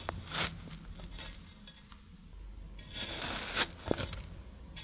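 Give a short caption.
A blade slicing through kinetic sand, a crisp crumbly crunch with each stroke.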